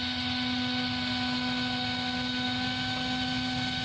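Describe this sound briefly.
Electric motor of a small RC boat whining steadily.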